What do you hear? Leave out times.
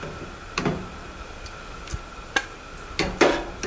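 A metal spoon clinking against an aluminum cooking pot and plate while stew is served out, with a handful of short, irregular clinks.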